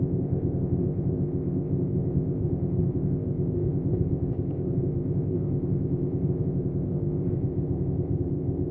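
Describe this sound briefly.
Steady low rumble inside an airliner cabin in cruise flight: jet engine and airflow noise coming through the fuselage.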